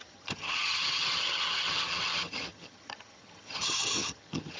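Broom sweeping: a sharp knock about half a second in, then a long bristly swish of about two seconds, followed by a shorter swish and a few light scrapes and taps.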